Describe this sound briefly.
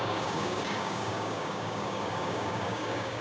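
Rice mill (paddy huller) running with a steady hum as paddy is poured by hand into its hopper.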